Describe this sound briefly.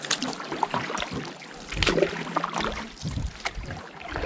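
Canoe paddling: the paddle blade dipping and pulling through the water with splashing and dripping, and irregular clicks and a few knocks.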